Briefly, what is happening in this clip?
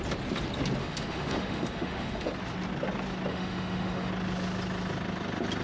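Engine and road noise heard from inside a moving vehicle's cabin: a steady low drone.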